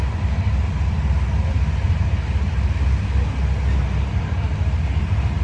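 Steady low rumble of a moving passenger train heard from inside the carriage.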